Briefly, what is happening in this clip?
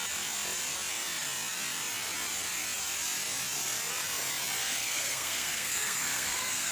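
Several small firework tubes burning on a concrete floor, spraying sparks with a steady hiss.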